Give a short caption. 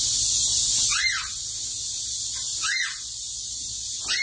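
Young macaques giving short high squeals, about ten.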